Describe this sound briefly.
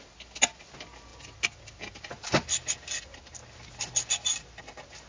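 Metal clicks, knocks and clatter as the housing of a dental x-ray head is handled and worked on in a stainless steel pan, with several short runs of rapid, evenly spaced clicks.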